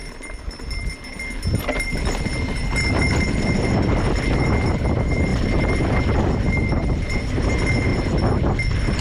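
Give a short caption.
Trek Fuel full-suspension mountain bike rolling downhill on a dirt and rock trail: knobby tyres crunching over the ground and the bike clicking and rattling over bumps, with wind rushing over the microphone.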